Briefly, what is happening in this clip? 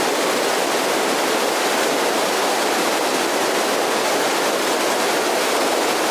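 A fast mountain creek rushing over boulders in small white-water cascades: a loud, steady, unbroken rush of water.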